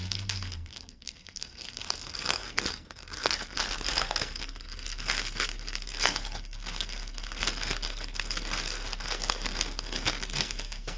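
Clear plastic packaging being handled and crinkling with irregular crackles throughout, as a diamond painting canvas and its kit are unpacked.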